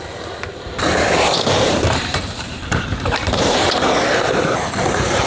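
Skateboard wheels rolling on concrete, the rolling growing loud about half a second in, with several sharp clicks and knocks of the board.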